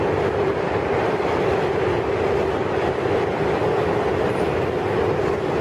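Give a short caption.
R46 New York City subway train pulling out of the underground station and running along the platform.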